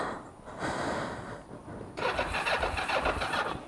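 Kawasaki GPZ 500 S starter struggling on a flat battery: a faint, brief, rapid clatter about two seconds in, without the engine firing.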